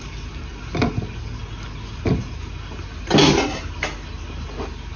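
A kitchen knife knocking against dishes while banana slices are cut and cleared: two light knocks, then one loud, ringing clatter about three and a half seconds in.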